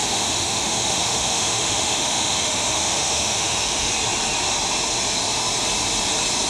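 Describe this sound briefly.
Jet engines of a four-engined Airbus A340-300 at high power on its takeoff roll.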